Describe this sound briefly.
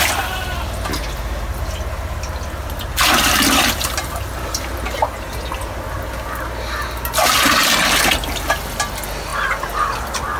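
Water being ladled and poured in the cooling pan on top of a wood-fired raksi still.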